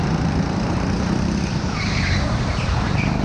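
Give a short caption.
Go-kart engine running continuously at speed, heard from the driver's seat as a loud, steady drone.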